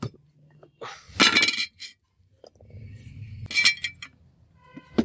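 Rusty hand-forged butcher's cleaver blade and its loose handle piece clinking and clattering against each other and a concrete floor as they are handled and set down. There are a few short metallic clinks, the loudest a clatter about one and a half seconds in, and a quick run of ringing knocks near the end.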